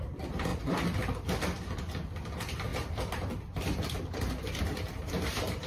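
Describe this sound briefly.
Adhesive vinyl car wrap being peeled off a car door panel: intermittent rustling and crackling.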